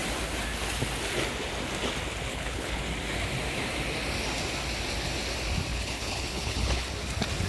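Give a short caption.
Small sea waves washing in and breaking over rocks at the water's edge, a steady rush of surf, with wind buffeting the microphone.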